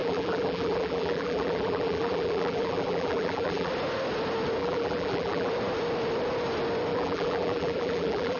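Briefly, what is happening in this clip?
BMW F800GS motorcycle's 798 cc parallel-twin engine running at a steady cruise, with a constant drone under heavy wind and road rush on a bike-mounted camera. The pitch holds steady throughout, with no gear changes or throttle blips.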